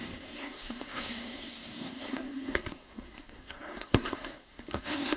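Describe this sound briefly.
Gloved hands and a small white plastic device rubbing, scratching and tapping over a leather handbag.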